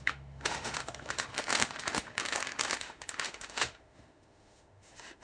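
A plastic packet crinkling as gloved hands handle it, a dense run of crackles from about half a second in that dies down near four seconds.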